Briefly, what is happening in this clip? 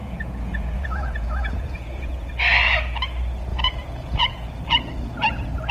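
Waterbirds calling on a lake.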